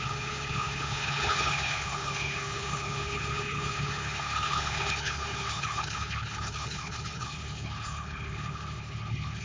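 Pro Boat Recoil 17 RC boat's brushless electric motor running at speed: a high-pitched whine held steady for about six seconds, then wavering up and down in pitch as the boat turns.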